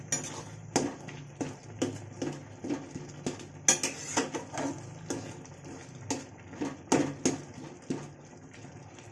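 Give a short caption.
Metal spatula mashing softened tomatoes in a metal kadhai: irregular scraping and clinking of metal on metal, with a few sharper knocks against the pan.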